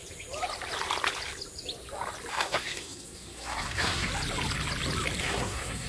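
Water trickling and splashing in short irregular bursts as a cast net is pulled in out of the water, with a low rumble coming in about three and a half seconds in.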